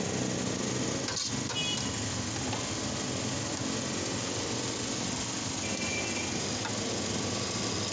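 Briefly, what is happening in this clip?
A steady mechanical hum runs under metal scraping as chicken is shaved off a vertical shawarma spit with a long knife into a steel tray.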